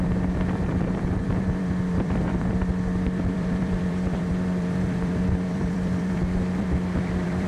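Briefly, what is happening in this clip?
A mid-1980s Yamaha 8 hp two-stroke outboard motor running steadily at an even pitch, driving a small aluminium boat.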